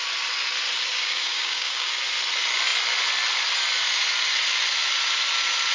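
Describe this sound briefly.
Power drill with a 3/16-inch bit drilling through a plastic medicine-container cap.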